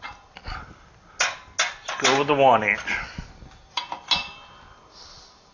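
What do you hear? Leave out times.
Steel drift and mandrel parts clinking and knocking against each other and the press plates as they are set up in a shop press: a series of separate metallic clanks.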